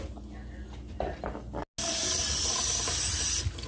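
Kitchen tap running onto celery stalks held in a stainless steel sink: a steady hiss of water that starts about two seconds in. Before it, a few light knocks from knife and cutting-board work.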